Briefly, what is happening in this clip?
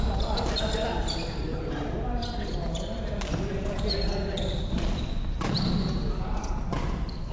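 Badminton rallies: sharp racket strikes on the shuttlecock, coming at irregular intervals, with players' voices calling out now and then between shots.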